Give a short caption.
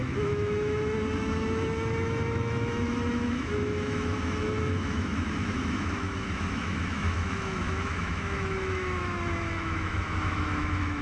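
600cc superbike race motorcycle engine at full throttle, recorded from an onboard camera over wind rush.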